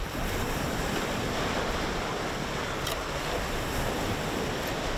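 Steady rushing noise of wind on the microphone, with a single short click about three seconds in.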